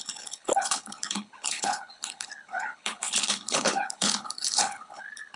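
Hands rummaging in a small cardboard box and pulling out plastic-bagged toy parts and paper: an irregular run of quick clicks, taps and crinkles.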